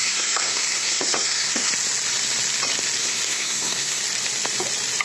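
Taro stolons with chopped onion and garlic frying in oil in a nonstick pan: a steady sizzle, with scattered light taps and scrapes of a steel spatula as they are stirred.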